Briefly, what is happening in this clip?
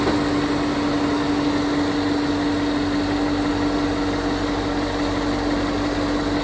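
Scania R580's V8 engine running with the JOAB hook-lift's hydraulics working, giving a steady hum with a held tone as the hook arm moves.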